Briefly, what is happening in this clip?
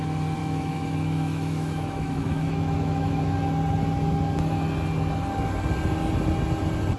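Speedboat engine running steadily at cruising speed, a constant drone over the rush of water along the hull.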